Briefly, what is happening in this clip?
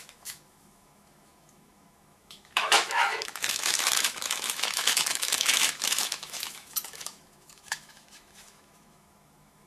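Thin clear plastic packaging crinkling and crackling as it is handled and pulled apart, in three long stretches with quiet pauses between.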